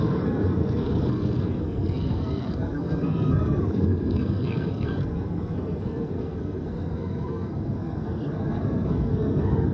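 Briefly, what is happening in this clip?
Zierer steel roller coaster train rumbling along its track.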